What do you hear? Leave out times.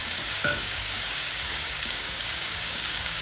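Pork hocks searing in oil in a nonstick pan with sautéed onion, garlic and ginger: a steady sizzle as the meat browns, broken by a few short knocks.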